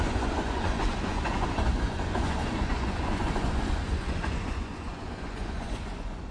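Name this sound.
freight train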